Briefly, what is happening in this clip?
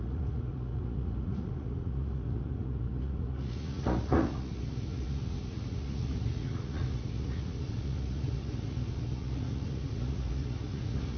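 Steady low hum of room noise.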